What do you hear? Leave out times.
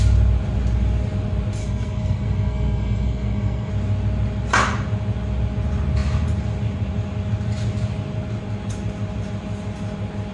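A few sharp clicks and knocks from the aluminium window frame and hand tools being handled.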